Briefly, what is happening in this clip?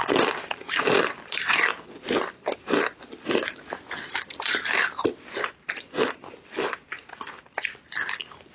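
Dry edible clay chunks being bitten and chewed: a rapid run of crisp crunches.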